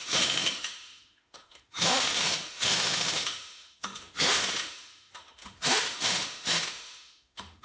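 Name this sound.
impact wrench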